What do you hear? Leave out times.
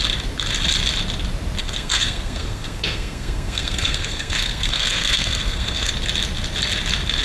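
A clear plastic bag crinkling as hands pull it from a small parts box and handle the rubber steering rack boots inside, with some cardboard rustling. It comes in three spells of handling with short pauses between.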